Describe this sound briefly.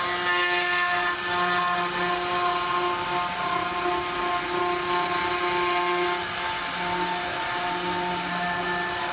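Spindle motors of a 5-axis CNC router running as they carve polystyrene foam.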